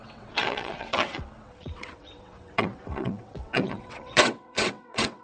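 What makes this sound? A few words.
impact driver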